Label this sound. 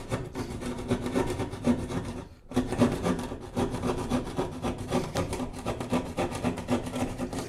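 pad saw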